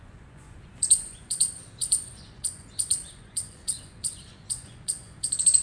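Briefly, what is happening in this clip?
Squirrel giving loud, high-pitched chirping calls: one long chirp.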